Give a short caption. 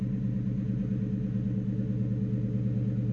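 A 2000 Mustang GT's 4.6-litre two-valve V8 idling steadily through Flowmaster 40 mufflers just after a cold start.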